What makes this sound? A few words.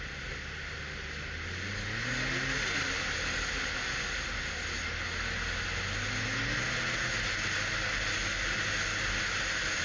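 snowmobile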